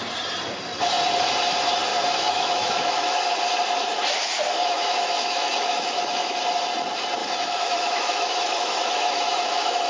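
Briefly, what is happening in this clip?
Steam locomotive letting off steam with a loud, steady hiss carrying a high ringing tone.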